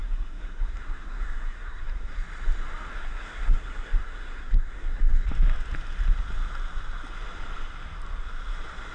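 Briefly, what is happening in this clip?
Wind buffeting the microphone in irregular low rumbles, over the steady wash of small surf breaking on a sandy beach.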